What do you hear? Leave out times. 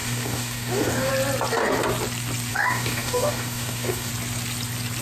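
Pork and mushrooms sizzling faintly on the nonstick plate of an electric raclette grill, under a steady low hum.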